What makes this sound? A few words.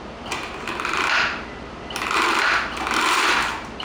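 toy train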